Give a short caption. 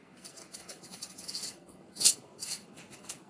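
Small screwdriver backing tiny screws out of the metal side bracket of a laptop LCD panel: faint scattered clicks and ticks of metal on metal.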